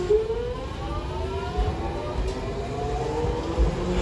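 Hiroden 'Green Liner' electric tram's traction motors whining as it pulls away, several tones rising slowly and smoothly in pitch as it gathers speed. Near the end a lower hum joins as a second tram comes in.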